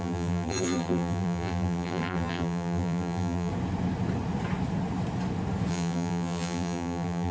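Steady low kitchen hum with one sharp clack about half a second in and a lighter knock about a second later, the sort of knock a cupboard door or pan makes.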